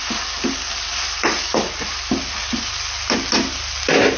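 Metal spoon stirring a green-chilli, tomato and onion masala frying in oil in an aluminium kadai: a steady sizzle with a run of sharp scrapes and knocks of the spoon on the pan, the loudest about four seconds in. The chilli paste is being fried in the oil to drive off its raw smell.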